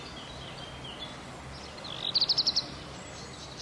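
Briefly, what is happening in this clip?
Black redstart singing.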